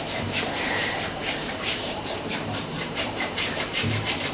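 Palms rubbing together to crumble dried thyme over a bowl of flour: quick, even, dry rustling strokes, several a second.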